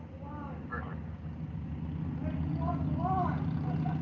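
A vehicle engine running with a low, steady hum that grows gradually louder, heard from inside a car, with faint voices in the background.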